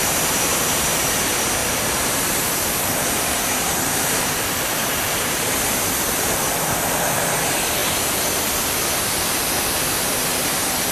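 Homemade band sawmill running steadily, its blade sawing lengthwise through a spruce log. It grows a little louder and brighter near the end.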